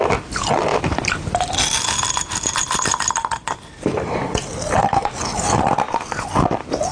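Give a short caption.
Close-miked crunching and chewing of mouthfuls of tiny hard mini candies, a dense run of sharp crunches.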